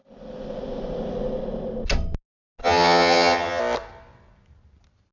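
An electric buzz that swells for about two seconds and is cut by a sharp click. After a brief gap comes a louder, harsher buzz that lasts about a second and fades out.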